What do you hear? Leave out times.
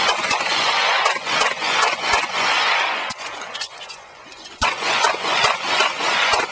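Rapid pistol fire from a CZ SP-01 Shadow 9mm.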